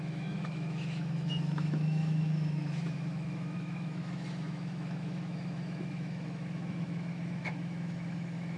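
Supercharged Jeep Wrangler Unlimited (JKU) engine running at low crawling revs as it climbs over rock ledges, swelling slightly about a second in and easing back. A single sharp click comes near the end.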